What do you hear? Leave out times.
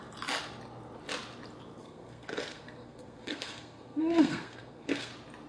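Biting and chewing deep-fried crispy pork skin (crispy pata): irregular crackly crunches over quieter chewing, with a few louder crunching bites.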